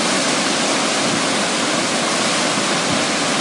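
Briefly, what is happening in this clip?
Shell Falls, a mountain waterfall on Shell Creek in heavy flow: a steady, unbroken rush of white water pouring through a rock gorge.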